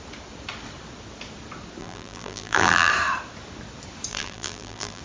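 Light clicks and taps of shot glasses being handled, then about three seconds in a sudden loud breathy exhale as the tequila shot goes down, followed by a few short knocks as glasses are set down.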